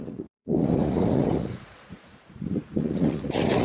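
Wind buffeting the microphone in uneven gusts, with a brief dead silence about half a second in.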